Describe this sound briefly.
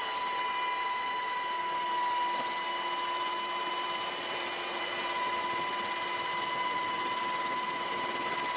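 Inside an HH-60 Pave Hawk helicopter.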